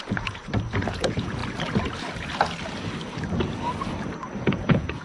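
Water splashing and rushing against a kayak's hull as it moves through fast water, with scattered knocks and clunks of the boat and gear and a heavy thump at the start.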